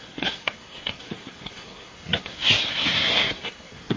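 Cardboard graphics-card box being handled on a wooden floor: light taps and knocks, then a scraping slide of cardboard against cardboard about two and a half seconds in, lasting around a second.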